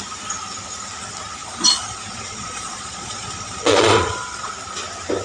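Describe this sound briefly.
Cooking in a kadai: scattered clinks and knocks of utensils against the pan.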